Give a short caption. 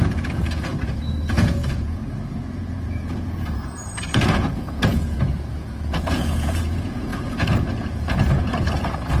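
Heil front-loader garbage truck's diesel engine running.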